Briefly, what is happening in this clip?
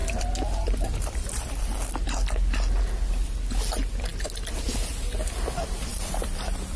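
A goat drinking from a bowl, its mouth making irregular wet clicks and lapping sounds in the liquid.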